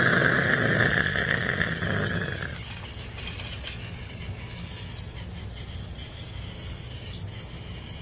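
A train's brakes squealing in a long screech that fades away over about three seconds, followed by faint steady background noise.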